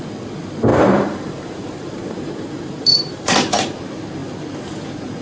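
Panasonic G3 mirrorless camera taking a shot: after a short soft rush of noise, a brief high autofocus-confirmation beep sounds about three seconds in, followed at once by the shutter firing as two quick clicks.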